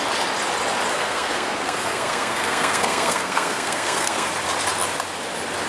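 Double-stack intermodal freight train cars rolling past at close range: a steady rush of steel wheels on rail with short, high-pitched squeaks. A low steady hum comes in near the end.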